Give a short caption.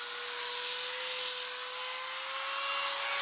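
Corded electric drill spinning a flap wheel, sanding casting marks off a cast aluminium motorcycle wheel: a steady motor whine over a gritty sanding hiss.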